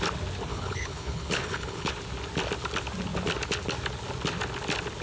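Wok of water at a rolling boil over a wood fire: irregular sharp pops and crackles, one or two a second, over a steady hiss.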